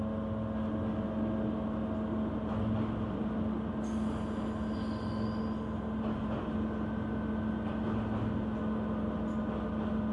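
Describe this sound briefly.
KiHa 120 diesel railcar running under power, heard from inside the passenger cabin: a steady engine drone over the rumble of the wheels on the rails.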